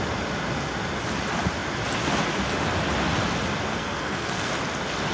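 Steady wind and rough-sea noise: an even hiss of wind and waves with no distinct events.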